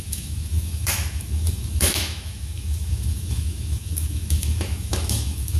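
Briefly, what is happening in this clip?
Wood logs burning in a fireplace, crackling with irregular sharp pops and snaps, a few of them louder, over a low steady rumble of the fire.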